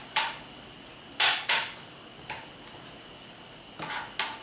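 A spatula scraping and knocking against a skillet as a simmering beef-and-pepper mixture is stirred: about eight short, sharp strokes at an uneven pace, with a faint steady hiss of the simmering food beneath.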